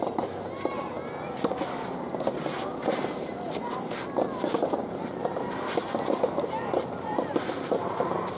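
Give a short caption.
Soft tennis rubber balls popping off rackets and bouncing during a rally, as many sharp irregular clicks.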